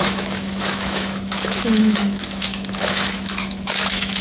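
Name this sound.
plastic bag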